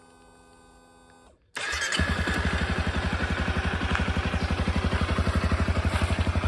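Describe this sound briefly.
Honda CRF250L 250 cc single-cylinder four-stroke engine, freshly swapped in, starting after a brief steady hum and settling into a fast, even idle.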